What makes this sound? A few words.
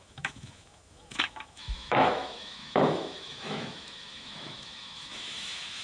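wooden board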